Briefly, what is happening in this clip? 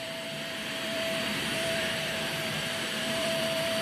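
Corded two-in-one stick vacuum cleaner running with a steady high whine over a rush of air.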